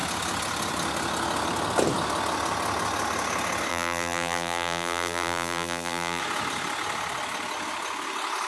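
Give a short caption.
International 4300's DT466 inline-six diesel idling steadily.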